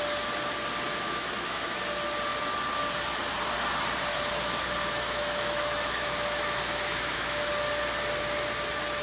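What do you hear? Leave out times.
Car wash tunnel dryer blowers running: a steady rush of air with a steady motor whine over it.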